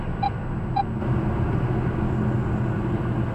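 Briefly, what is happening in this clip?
Neoline X-COP 9000 radar detector sounding its alert beeps over steady car-cabin road noise.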